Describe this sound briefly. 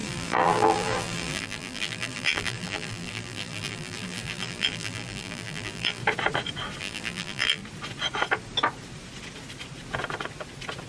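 Metal utensil clinking and scraping against a ceramic plate while pesto is spread over a tortilla: scattered light clicks and swishes.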